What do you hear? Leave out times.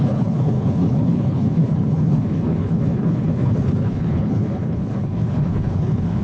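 Steady cabin noise of a Boeing 777-200ER in cruise: a continuous low rumble of engines and airflow with a softer hiss above it.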